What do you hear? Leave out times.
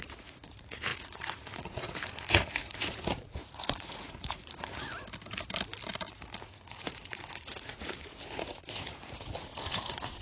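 Plastic shrink-wrap being torn and crinkled off a DVD case, with a few handling knocks.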